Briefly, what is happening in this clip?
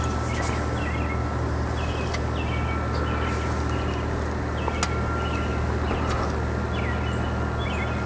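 Small birds chirp repeatedly over a steady low hum.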